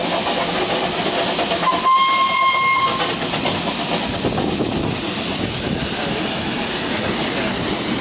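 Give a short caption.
Steam locomotive hissing steam steadily at rest.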